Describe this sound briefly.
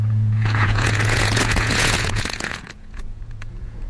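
Handling noise on a small camera mounted on an RC plane: scattered clicks and rubbing.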